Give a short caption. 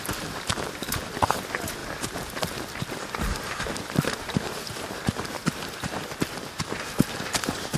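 Running footsteps on a dirt and dead-leaf mountain trail: a steady rhythm of footfalls through the whole stretch, heard from a camera carried by a runner.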